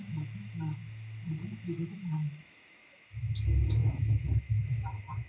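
A deep, low-pitched voice murmuring indistinctly, then a pause, then a louder deep rumbling sound from the second half on, heard over a steady faint hiss of the live-stream audio.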